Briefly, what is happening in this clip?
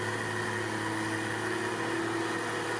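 Diesel engines of heavy snow-clearing machinery, wheel loaders fitted with snowblowers, running in a steady drone with a low hum and several held tones.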